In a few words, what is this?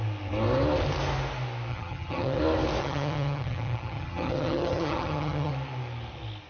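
car exhaust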